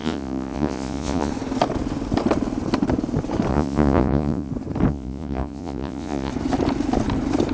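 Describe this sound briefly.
Alpine slide sled running fast down its trough track through the curves: a steady rolling rumble with many quick rattling knocks.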